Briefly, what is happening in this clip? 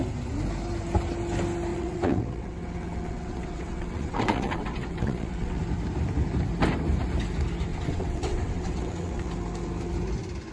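Rear-loading garbage truck running at idle while its compactor works, a steady whine that comes and goes.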